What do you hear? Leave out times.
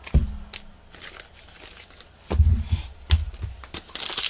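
A foil pack of Donruss Optic basketball trading cards being torn open by hand.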